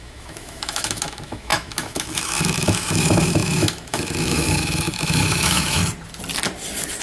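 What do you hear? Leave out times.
Handheld glue glider gun (an adhesive tape runner) being drawn across cardstock: a few handling clicks.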